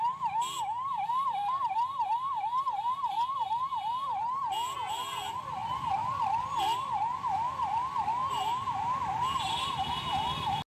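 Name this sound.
ambulance siren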